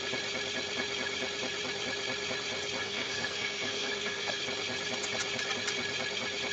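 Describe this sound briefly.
Metal lathe running with a boring bar cutting inside the bore of a rotavator hub, enlarging it to take a sleeve: a steady machine hum with occasional short clicks.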